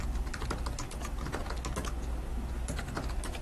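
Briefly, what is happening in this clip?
Typing on a computer keyboard: a continuous, irregular run of key clicks as code is entered.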